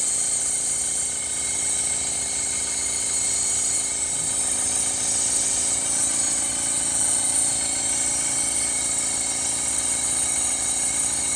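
Harbor Freight pneumatic venturi vacuum pump hissing steadily as compressed air rushes through it, pulling a vacuum on a car's A/C system.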